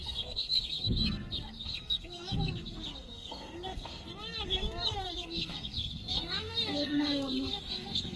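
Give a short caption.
A crowd of baby chicks peeping nonstop, a dense chorus of short, high chirps.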